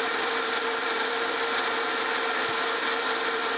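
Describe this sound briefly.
Monarch Model K metal lathe running steadily while a 35/64-inch twist drill bores into hex stock turning in the chuck, drilling the hole for a 5/8-11 tap. A steady, unchanging whine runs under the cutting noise.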